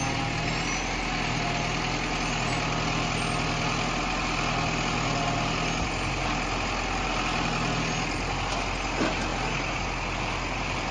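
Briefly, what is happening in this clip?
Zetor Forterra 140 HSX tractor's diesel engine running steadily, driving the hydraulic crane of a forestry trailer. A few sharp knocks come as the crane handles and loads logs.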